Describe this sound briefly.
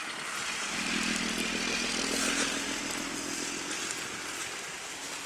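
Traffic on a snow-covered city street.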